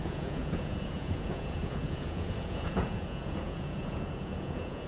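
Low steady rumble of walking along a jet bridge onto an airliner, with uneven low thuds and one sharp knock about three seconds in.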